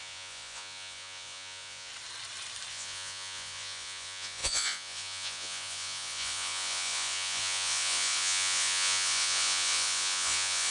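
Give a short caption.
Chicken pieces frying in a stainless steel pan with onion, sizzling steadily as a wooden spoon stirs them.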